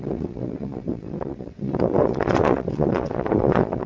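Footsteps crunching on stony ground, with wind on the microphone; the steps get louder about halfway through.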